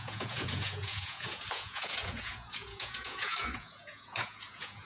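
Rapid, irregular clicking and tapping as a small dog is handled on a plastic table: claws and hands knocking on the tabletop.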